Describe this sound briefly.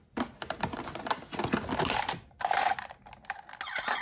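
Plastic toy cars, cardboard boxes and blister packs being rummaged through in clear plastic storage bins: irregular clicks, knocks and crinkling rustles.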